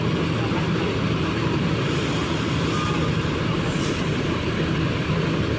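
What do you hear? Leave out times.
Large diesel coach engine idling steadily, a low even rumble.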